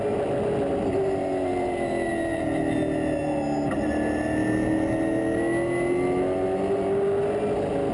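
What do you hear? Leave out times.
Late-model stock car's V8 engine heard from inside the cockpit at racing speed.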